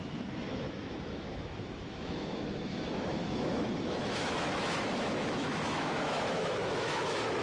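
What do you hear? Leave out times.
Airplane engines.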